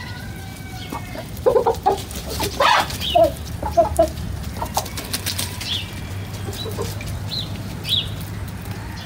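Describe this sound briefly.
Domestic hens clucking.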